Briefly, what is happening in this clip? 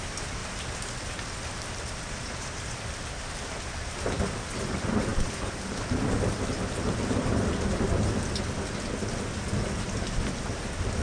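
Steady rain with thunder.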